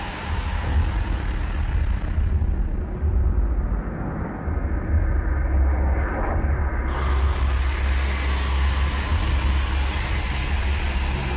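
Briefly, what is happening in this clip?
A loud, steady low rumbling drone with a hiss of noise above it, an ambient noise soundscape.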